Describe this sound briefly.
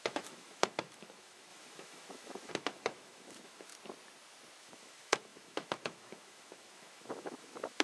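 Fireworks going off: sharp bangs of bursting shells in quick irregular clusters, several reports at a time, with short lulls between clusters.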